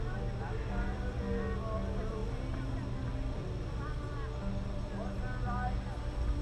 berlin, paul-lincke-ufer: promenade - the city, the country & me: singer vs. construction site
singer at the terrace on the opposite of the landwehrkanal, noise of a nearby construction site, promenadersw, byciclists
the city, the country & me: march 4, 2014